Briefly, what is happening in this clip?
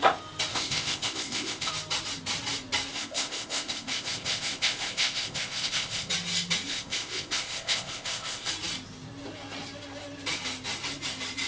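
Hand sanding of a carved wooden panel.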